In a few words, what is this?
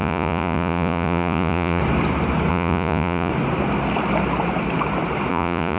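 flowing water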